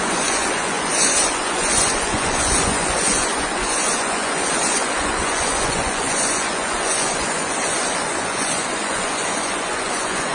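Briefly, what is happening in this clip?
Steady rush of a swollen, fast-flowing river, with wind on the microphone.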